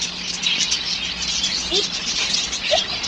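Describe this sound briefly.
A flock of small aviary birds chirping and twittering continuously, many short high calls overlapping.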